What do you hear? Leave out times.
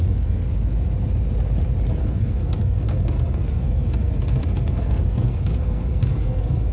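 Car driving on a snow-covered road, heard from inside the cabin.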